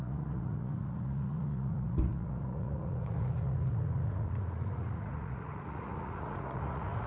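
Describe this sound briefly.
A motor vehicle's engine running steadily with a low hum.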